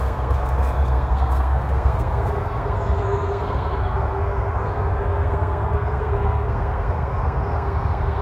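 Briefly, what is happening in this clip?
Forest ambience: faint, scattered birds chirping over a steady low rumble and hiss, with footsteps along a woodland path.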